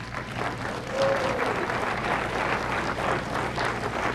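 Audience applauding, the clapping building up about a second in.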